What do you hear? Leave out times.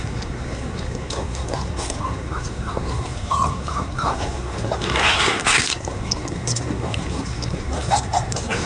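Weimaraner puppies eating and drinking: many small clicks and crunches of kibble and lapping at water and food bowls, with occasional short, rising puppy whimpers. Late on there is one brief, louder rushing burst of noise.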